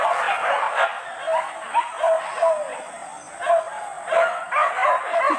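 Boar-hunting dogs yelping and barking in a rapid string of short, high calls that come in bunches.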